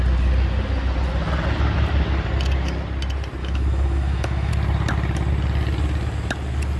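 A hand-held gas torch's trigger igniter clicks four times in the second half as it is tried for a light. Under the clicks runs a steady low rumble.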